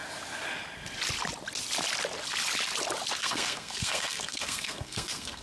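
Shallow water sloshing and splashing, with a thick run of sharp splashy noises from about a second in. A faint steady whine is heard at the start.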